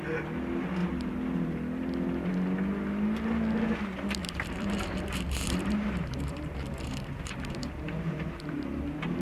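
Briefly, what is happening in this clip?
A small car's engine, heard from inside the cabin and driven hard on a dirt track, revving up and dropping back again and again through the corners, over a constant low rumble from the tyres and body, with a few sharp knocks.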